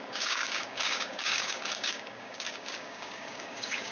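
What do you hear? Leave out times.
Aluminium foil crinkling in a run of quick rustles as hands fold and crimp the edges of foil-wrapped fish packets.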